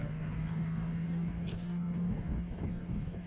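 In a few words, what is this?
vehicle engine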